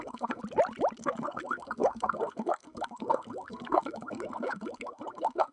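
Bubbling, gurgling liquid: a dense run of short rising plops, several a second, starting abruptly out of silence.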